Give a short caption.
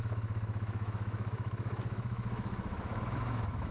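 Polaris Sportsman ATV engine running as the four-wheeler moves with its plow blade.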